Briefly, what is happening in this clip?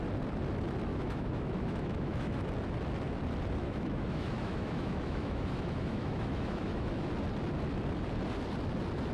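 Loud, steady rush of wind on the microphone of a moving road vehicle, mixed with road noise, with no breaks.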